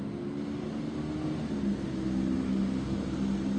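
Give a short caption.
A motor engine hum with a few steady low tones over background noise.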